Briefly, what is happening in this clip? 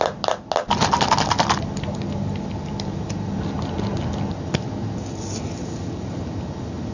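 Close-up skincare handling sounds.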